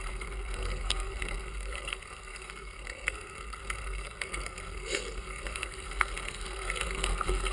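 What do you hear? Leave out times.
Bicycle riding over a gravel and rock carriageway, heard from a handlebar-mounted camera: a steady rumble of tyres and wind on the microphone, with a few sharp clicks as the bike jolts over stones.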